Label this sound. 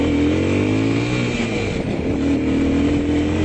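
motorcycle engine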